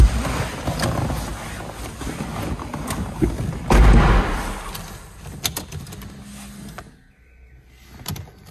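Someone settling into the driver's seat of a Porsche Boxster: rustling and handling noise with small clicks, and a heavy thump about halfway through. Then a short electric motor whir, and a couple of clicks near the end as the ignition is switched on, just before the engine starts.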